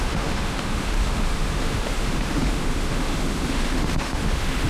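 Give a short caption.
Steady rain falling and spattering on the camera.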